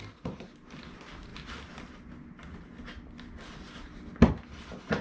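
Hands working behind a car's plastic front bumper cover to fit a fog light: uneven rubbing and handling noise, with a sharp knock about four seconds in and a smaller one shortly after.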